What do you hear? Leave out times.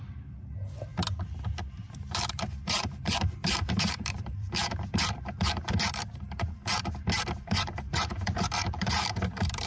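Hand ratchet with an extension unscrewing fasteners under a car's glove box: a few scattered clicks.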